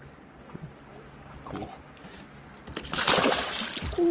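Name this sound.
splash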